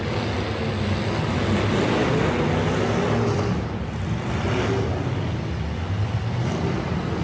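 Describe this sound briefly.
Demolition derby cars' engines running and revving over a steady rumble, the pitch rising and falling again and again.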